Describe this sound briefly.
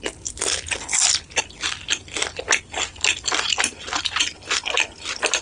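A person chewing with dense, rapid crunching and wet clicks throughout: crispy battered tangsuyuk (fried pork) and jajangmyeon noodles.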